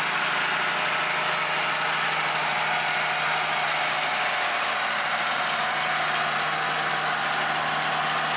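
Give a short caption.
John Deere 8RX 410 tracked tractor's six-cylinder diesel engine running steadily under load while pulling an eight-furrow plough through the soil.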